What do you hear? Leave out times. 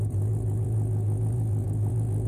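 A Camaro SS's LS1 V8.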